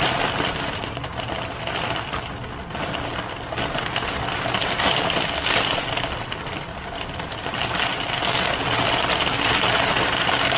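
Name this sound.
rain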